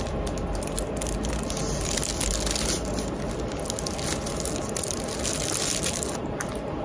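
Food wrapping crinkling and rustling as it is handled, in many small irregular crackles over a steady room background.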